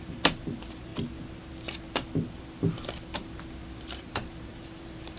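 A stack of glossy Panini Prizm basketball cards being flipped through by hand, each card clicking or snapping as it is slid off the pile, at an irregular pace. A faint steady hum runs underneath.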